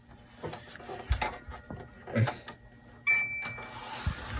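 A DVD player's disc tray with a disc being set into it, making light clicks and taps. About three seconds in, a short high beep sounds and a faint steady mechanical whir starts as the player's tray mechanism begins to run.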